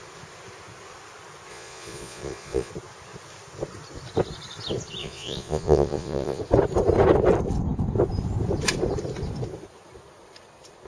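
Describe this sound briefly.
Metal clicks and knocks from the quick-release wheels being fitted and adjusted on an aluminium telescopic mast's tripod legs.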